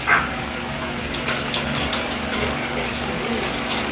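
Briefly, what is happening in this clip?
Scattered metallic clinks, knocks and rattles from stainless-steel wire kennel cages and metal feeding bowls.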